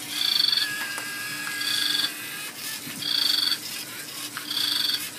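A high, trilled chirp repeating evenly about every one and a half seconds, over a faint steady hum.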